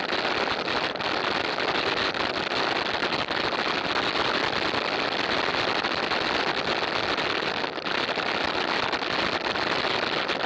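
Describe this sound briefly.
Steady rush of wind over an action camera's microphone while riding, an even roar with no engine note or voices.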